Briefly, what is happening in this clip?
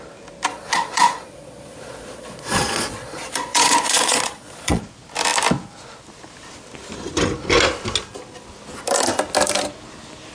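Cut pine boards being handled and set down on a wooden step: scattered knocks and clatters of wood on wood, with a few short scraping slides.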